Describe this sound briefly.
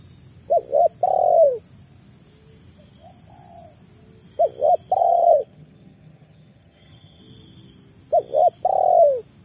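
Spotted dove cooing.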